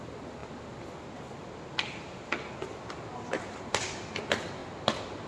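Footsteps in sandals on hard stairs and a polished tiled floor: a string of sharp, uneven clicks about half a second apart, starting about one and a half seconds in, over a faint steady room hum.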